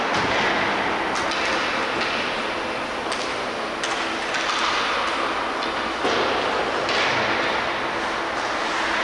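Ice hockey play on a rink: a steady scraping of skate blades on the ice, broken by frequent sharp clacks of sticks and puck.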